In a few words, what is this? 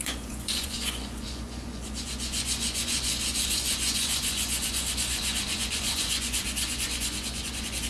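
paintbrush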